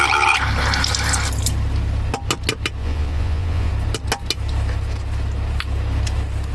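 2010 Chevrolet Camaro's engine idling with the heater on, a steady low hum inside the cabin. Near the start there is a brief higher buzz lasting about a second and a half, and a few light clicks follow around the middle as a toothbrush and toothpaste tube are handled.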